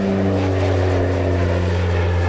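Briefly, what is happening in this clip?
US Coast Guard HC-144 Ocean Sentry (CASA CN-235) flying past with its two turboprop engines running.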